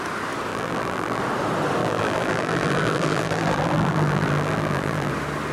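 A motor vehicle passing by on the road, its tyre and engine noise swelling to a peak about three and a half seconds in and then fading, with a steady low engine hum underneath.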